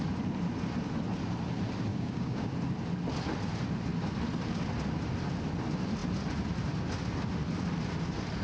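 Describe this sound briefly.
Toyama Chiho Railway 7000-series streetcar running, heard from inside the cab: a steady loud rumble of motors and wheels on street track.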